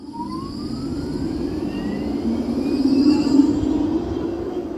Soundscapes > Urban
final tram 31
finland, tram, hervanta